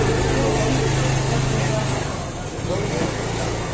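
Street noise with a vehicle engine idling close by: a steady low hum that breaks off briefly a little past halfway, then resumes. People are talking in the background.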